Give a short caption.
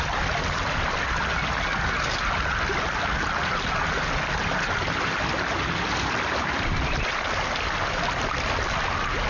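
Steady rushing of a nearby stream.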